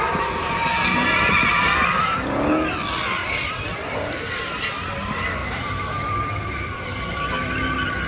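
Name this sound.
race car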